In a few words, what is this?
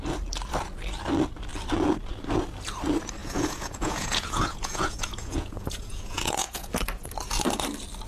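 ice chewing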